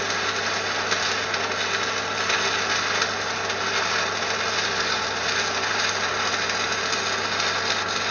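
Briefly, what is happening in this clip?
Electric angle grinder cleaning up welds on a steel mini digger bucket, running steadily against the metal.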